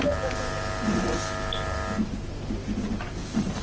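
A steady electrical buzz on a call-in telephone line fed into the studio, which cuts off abruptly about two seconds in as the caller's connection drops. Faint, indistinct voice sounds remain underneath.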